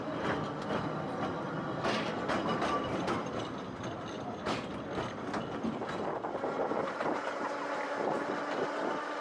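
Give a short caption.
Seaton Tramway's narrow-gauge electric tram running along its track, heard from the open top deck: a steady rumble with frequent clicks of the wheels over the rails.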